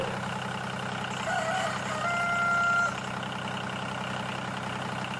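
Tractor engine running steadily. About one and a half seconds in, a short wavering tone is followed by a held horn-like tone lasting just under a second.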